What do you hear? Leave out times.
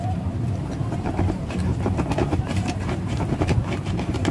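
A wire whisk working a thick flour dough in a bowl makes a faint, irregular patter of soft taps and scrapes.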